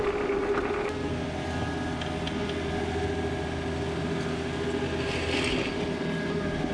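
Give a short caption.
Takeuchi TB260 mini excavator's diesel engine running with a steady hydraulic whine. The engine note rises and falls with load several times as it works.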